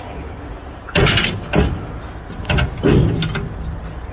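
Metal clanks and scrapes from a Smoke Hollow charcoal grill's steel parts being handled: four sharp knocks within about two seconds, the last the loudest.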